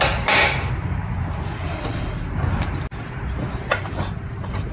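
Screwdriver clicking against a screw in a rowing machine's steel frame rail: three sharp metal clicks in the first half-second, the third the loudest, then a single click near the end as the screw is turned.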